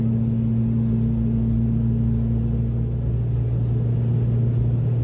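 Steady cabin drone of a Boeing 717 in flight: its rear-mounted Rolls-Royce BR715 turbofan engines and the airflow make an even low hum with a second tone above it, unchanging throughout.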